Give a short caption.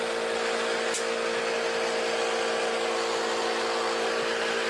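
Air compressor running steadily.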